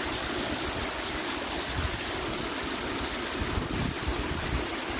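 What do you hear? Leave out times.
Fountain's foaming water jets splashing into a stone basin.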